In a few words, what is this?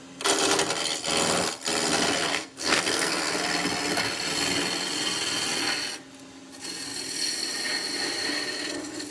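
wood lathe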